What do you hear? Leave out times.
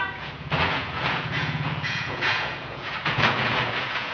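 Empty plastic water containers knocking against each other and the truck's cargo floor as they are stacked.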